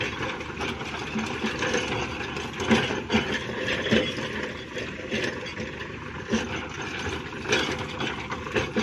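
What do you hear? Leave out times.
Tractor engine running under load while a PTO-driven Rattan rotary tiller chops through roadside weeds, with a steady clatter and rattle of the blades hitting vegetation and soil.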